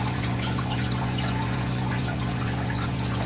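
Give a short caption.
Aquarium water trickling and splashing steadily.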